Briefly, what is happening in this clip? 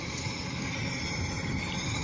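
Rice combine harvester running as it cuts toward the listener, growing steadily louder, with a low rumble under faint steady high tones.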